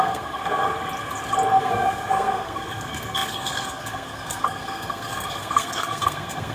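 Liquid being scooped with a plastic cup from a plastic bowl and poured back in, with small splashes and drips, as a buttermilk and asafoetida solution is mixed.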